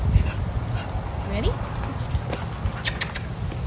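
A puppy whining briefly while waiting for a treat, over a steady low rumble of wind on the microphone, with a few light clicks.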